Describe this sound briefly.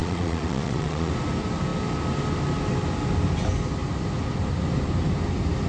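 Jet airliner cabin noise during landing: a steady rumble of engines and rushing air with faint engine whines.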